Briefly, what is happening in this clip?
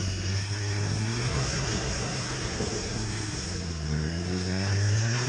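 Land Rover Discovery 2 engine revving under load off-road, its pitch rising and falling.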